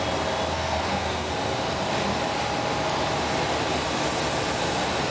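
Royal Master Generation 5 CNC centerless grinder running while profile-grinding a guidewire: a steady mechanical noise with a few faint steady tones in it.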